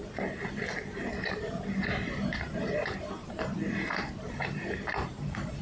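A person biting into and chewing a soft steamed peanut bun (pau kacang), with irregular wet mouth clicks and smacks throughout, a few louder ones a little past the middle.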